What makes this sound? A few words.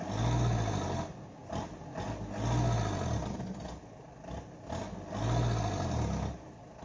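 truck engine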